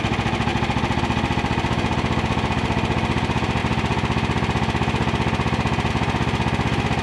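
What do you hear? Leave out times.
Briggs & Stratton XR Professional 420cc 13.5 hp single-cylinder engine on a wood chipper running steadily.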